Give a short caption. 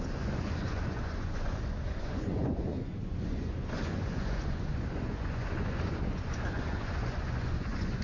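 Wind buffeting the camera microphone over the tyre roar of a downhill mountain bike running fast on a dirt track, with a few sharp knocks from the bike.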